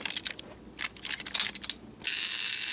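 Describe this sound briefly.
Plastic Thomas the Tank Engine toy handled and turned over: scattered clicks and rattles of plastic.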